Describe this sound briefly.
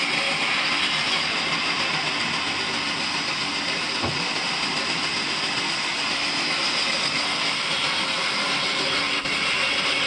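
Large band saw ripping a log lengthwise, the blade cutting through green wood with a steady, loud saw noise.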